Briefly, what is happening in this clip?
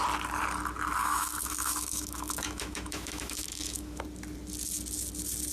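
Scattered scrapes, rubs and crunches of hands handling a silicone zip coin purse.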